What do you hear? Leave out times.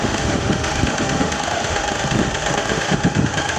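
John Deere compact tractor's engine running steadily at idle with an even knocking clatter.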